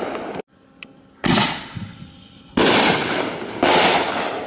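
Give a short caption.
Reloadable aerial shells from a Shogun Guns and Bombs mortar kit going off.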